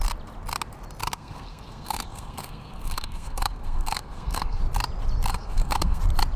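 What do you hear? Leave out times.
Kitchen shears snipping through a catfish's fins: a quick run of sharp snips.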